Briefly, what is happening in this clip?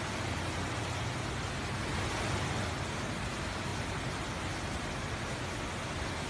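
Swollen floodwater in a river rushing by as a loud, steady noise.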